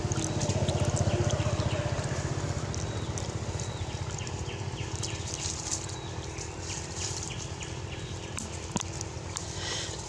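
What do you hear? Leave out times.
Outdoor ambience with a steady low hum, broken by a few short, loud macaque calls.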